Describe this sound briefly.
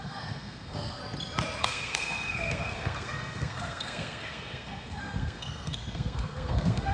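Indoor basketball game in a reverberant gym: a ball bouncing on the hardwood court, with short high squeaks of sneakers several times, under steady voices of players and spectators.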